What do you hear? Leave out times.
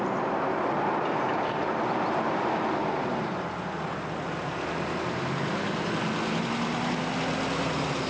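Old truck's engine running as it pulls out and drives past.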